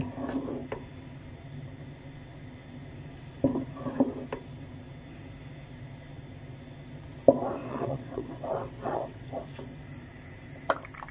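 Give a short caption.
A ladle stirring and mashing thick mutton haleem in a cooking pot: a few short bursts of scraping and knocking against the pot.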